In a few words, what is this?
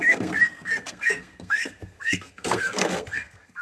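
duckling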